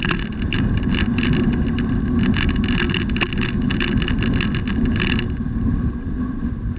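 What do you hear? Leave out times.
Street traffic around a waiting bicycle.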